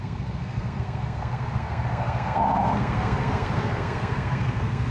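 An engine idles with a steady low rumble while transmission oil pours through a metal funnel. A brief louder noise comes just after two and a half seconds in.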